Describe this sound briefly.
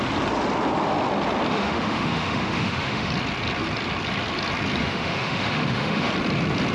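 Steady wind rush over the microphone, with the tyres of a Cervélo Caledonia road bike rolling on asphalt while riding.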